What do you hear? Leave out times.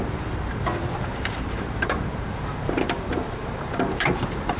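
Hand ratchet turning a brake line bracket bolt on a front strut.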